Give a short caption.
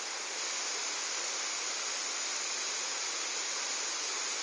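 Waterfall and stream rushing over rocks, a steady loud noise of running water that grows slightly louder.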